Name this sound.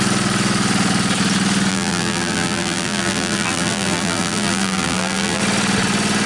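petrol engine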